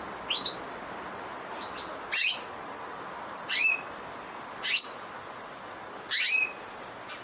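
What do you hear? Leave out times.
Domestic canary calling.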